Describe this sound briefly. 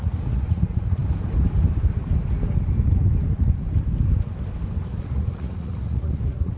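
Wind buffeting the microphone: a loud, gusty low rumble throughout.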